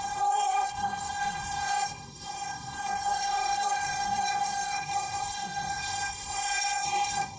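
CNC wood router spindle running at high speed, a steady high whine over a hissing cutting noise as the bit carves a wooden relief panel. It dips briefly about two seconds in, and about seven and a half seconds in the whine drops out and the sound goes much quieter.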